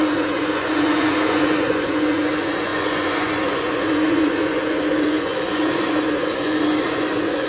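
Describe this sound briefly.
White handheld electric mixer running steadily, its beaters whipping a thin cream and milk mixture in a stainless steel bowl.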